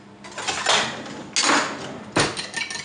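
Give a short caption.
Kitchen utensil work at a glass mixing bowl.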